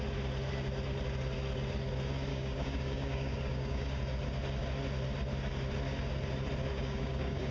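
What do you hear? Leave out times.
Ferrari 458 Italia GT2 race car's V8 idling steadily while warming up, holding an even pitch with no revs.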